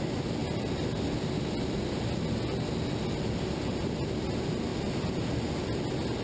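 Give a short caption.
Steady, loud rush of air in a glider's cockpit while it climbs on aerotow.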